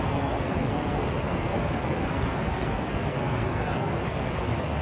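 River water rushing steadily over rocks and through a shallow riffle.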